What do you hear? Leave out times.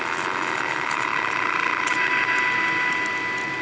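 Transistor radio's speaker playing a steady test tone from a 455 kHz signal generator, over hiss and crackle.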